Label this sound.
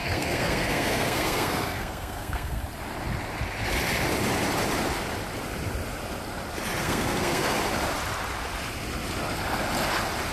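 waves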